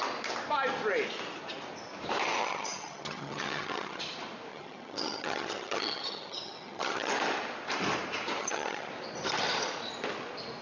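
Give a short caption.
A squash rally in an echoing court.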